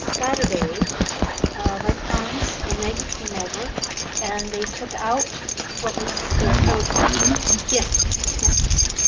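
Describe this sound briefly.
A dog nuzzling and pressing its nose and fur against the camera microphone: a run of rubbing and bumping knocks.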